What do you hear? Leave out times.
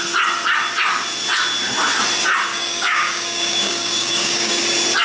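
Small corded stick vacuum cleaner running with a steady motor whine while a chihuahua barks at it in short bursts, again and again.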